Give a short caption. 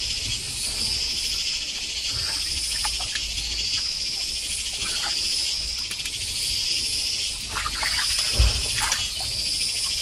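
Insects singing in a steady, high-pitched chorus.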